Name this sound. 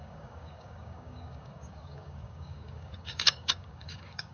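air rifle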